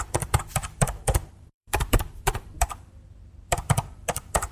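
Computer keyboard keys being tapped as text is deleted in a text editor, in three quick runs of clicks separated by short pauses.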